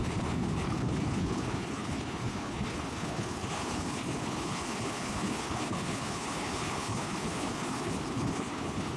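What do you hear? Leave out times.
Surf breaking and washing up the beach in a steady rush, with wind rumbling on the microphone.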